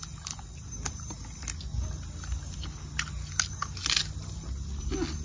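Close-up eating sounds: chewing and lip smacks from people eating rice and chicken gravy by hand, heard as scattered soft clicks over a steady low hum.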